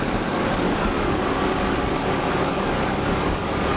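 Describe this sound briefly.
Inside the cabin of a 2011 Gillig Advantage low-floor transit bus on the move: steady engine, drivetrain and road noise, with faint whines that rise slowly in pitch and drop back several times.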